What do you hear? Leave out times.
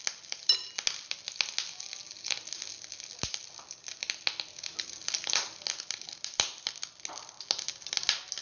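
Hot oil crackling and spitting in a frying pan, with scattered sharp pops.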